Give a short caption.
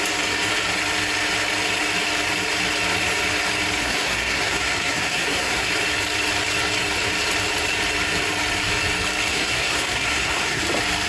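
Metal lathe running, with the steady whirr of its motor and gear train.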